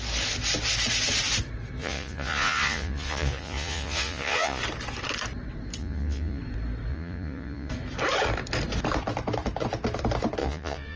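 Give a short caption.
Hands rubbing and smoothing the paper pages of a hardcover sketchbook, pressing the open spread flat, with repeated brushing sweeps and small knocks.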